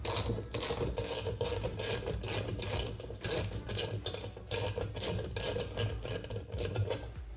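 Socket ratchet wrench clicking rapidly and unevenly as a half-inch hex nut is backed off a sheet-metal case.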